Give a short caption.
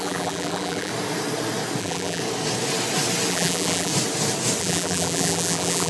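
Automatic car wash running: a steady rush of spray and machinery.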